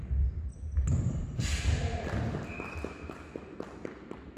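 Futsal play echoing in a sports hall: the ball thuds and feet strike the wooden floor, with a few short high squeaks. There is a loud crash about one and a half seconds in, and a quick run of sharp thuds near the end.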